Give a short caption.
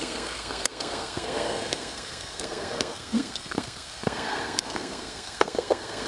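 Wood campfire crackling, with many sharp irregular pops over a steady hiss and some rustling.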